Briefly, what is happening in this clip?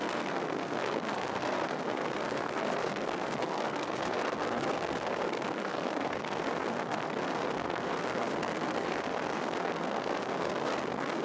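Steady rush of wind on the microphone, held out of the window of a moving High Speed Train, over the train's running noise.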